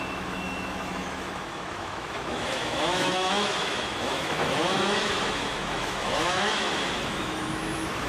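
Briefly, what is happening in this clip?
Diesel wheel loader with a log grapple running and driving, its engine steady.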